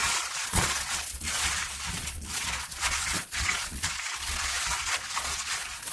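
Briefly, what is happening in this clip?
A hand in a disposable plastic glove tosses diced Korean radish with chili seasoning in a metal pan.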